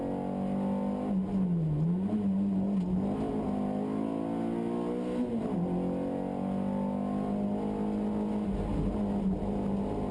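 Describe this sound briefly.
Peugeot 205 Rallye Group A's four-cylinder engine heard from inside the cabin, running hard at high revs. The pitch holds steady for long stretches and several times drops sharply and climbs straight back as revs fall and rise through the turns.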